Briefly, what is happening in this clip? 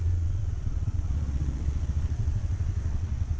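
Benelli Imperiale 400's single-cylinder engine running at low speed as the motorcycle rolls slowly through town traffic and comes to a stop.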